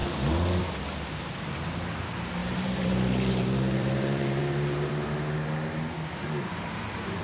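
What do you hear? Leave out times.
Street traffic: a steady rumble of passing cars.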